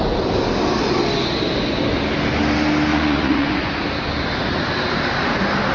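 Tram and street traffic running: a steady rumble and hiss, with a brief faint hum near the middle, as a tram rolls past close by.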